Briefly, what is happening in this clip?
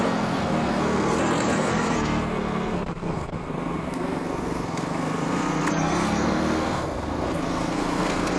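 Dirt bike engine running under load close to the microphone, its pitch rising and falling with the throttle over a constant rushing noise.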